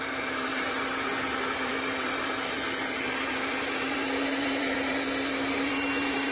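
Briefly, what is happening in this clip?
Black+Decker electric hand mixer running steadily on low speed, its beaters shredding cooked chicken breasts in a slow cooker full of sauce.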